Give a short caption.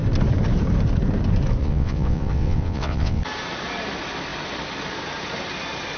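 Steady low rumble of road and engine noise heard from inside a moving car.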